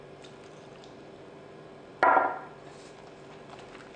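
A single sharp knock of glass kitchenware about two seconds in, ringing briefly, over a faint steady hum.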